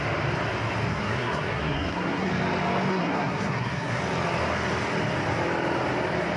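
Steady background noise of road traffic, a continuous low rumble with no distinct events.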